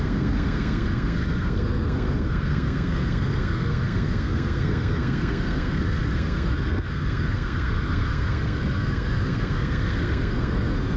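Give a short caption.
Motorcycle riding at steady road speed: wind rushing over the camera microphone, with a Honda VFR800Fi's V4 engine running underneath.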